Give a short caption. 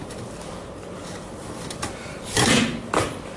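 Roast duck being carved and torn apart: faint rustling.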